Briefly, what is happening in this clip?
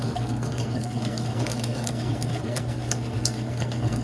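Wire whisk beating eggs in a glass bowl: a quick, continuous clatter of many small clicks as the whisk strikes the glass, over a steady low hum.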